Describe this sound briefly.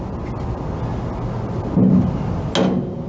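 Hammer tapping on the steel pintle hitch.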